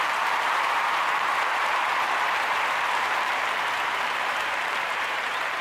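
Sustained applause, an even rush of many hands clapping that fades slowly.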